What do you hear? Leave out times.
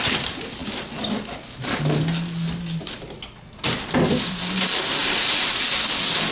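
Tissue paper rustling and crinkling as a gift box is opened on a lap.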